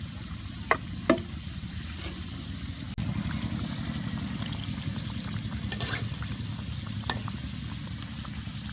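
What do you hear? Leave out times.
Singaras deep-frying in hot oil in an aluminium karahi: a steady bubbling sizzle, with a few sharp clicks.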